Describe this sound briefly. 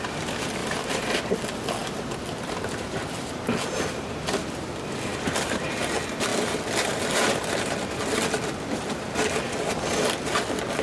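Wired ribbon and plastic deco mesh rustling and crinkling faintly as hands twist and pinch ribbon loops into a bow.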